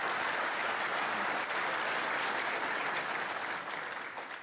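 Audience applauding at the end of a conference talk, steady and then fading away near the end.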